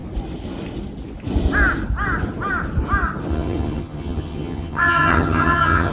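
A crow cawing: four short calls about two seconds in, then a louder, harsher run of caws near the end.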